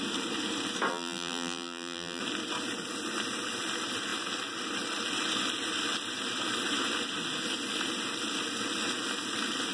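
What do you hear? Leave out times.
Diced onion, potato and pepper frying steadily in a cast iron skillet over a Coleman propane camp stove, sizzling as they are stirred.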